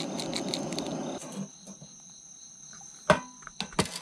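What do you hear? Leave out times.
Insects chirping steadily.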